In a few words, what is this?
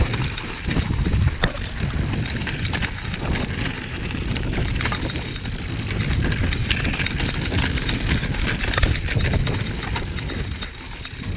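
wind noise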